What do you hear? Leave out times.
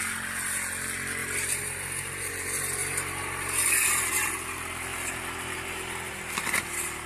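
Petrol brush cutter running while it cuts grass, its engine pitch rising and falling with the throttle.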